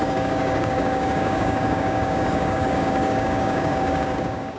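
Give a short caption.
Rally1 rally cars' turbocharged four-cylinder engines at full throttle on tarmac stages.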